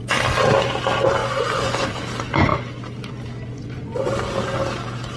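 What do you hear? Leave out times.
A metal spoon clinking and knocking against a griddle, several sharp clicks, while beaten egg is spread on the hot griddle.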